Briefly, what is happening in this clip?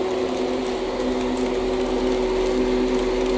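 HO-gauge model train running on the layout: a steady motor whine and hum with several held tones.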